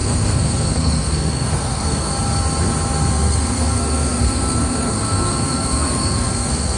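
Steady mechanical background noise: a low rumble with faint, steady high whines over it and no distinct events.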